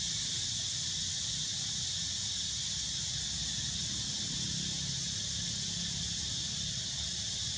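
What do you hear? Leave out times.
A steady, high-pitched drone of insects, unchanging throughout, over a low steady rumble.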